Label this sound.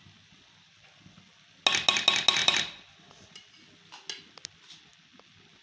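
spoon and pot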